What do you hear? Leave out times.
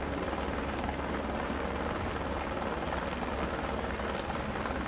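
Airbus AS350 AStar air-ambulance helicopter flying low and coming in to land: a steady rotor beat with engine whine, growing a little louder as it comes closer.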